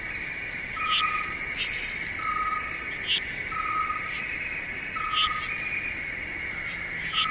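Night-time nature ambience: a short, level owl-like hoot repeated about every second and a half over a steady high insect trill, with brief higher bird chirps in between.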